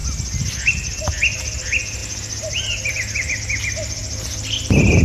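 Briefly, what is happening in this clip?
Birds calling in quick runs of short, downward-sliding chirps over a steady high buzz of insects.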